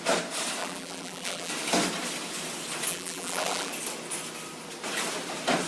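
Komatsu excavator running steadily as its claw attachment tears into a building's gutted wall, with about four sharp crashes and scrapes of breaking debris; the loudest come about two seconds in and near the end.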